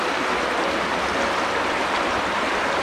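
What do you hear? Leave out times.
Steady rush of a river's flowing water, even and unbroken.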